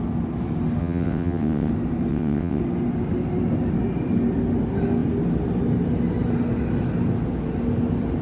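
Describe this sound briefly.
Electric train pulling away on the Semboku Rapid Railway.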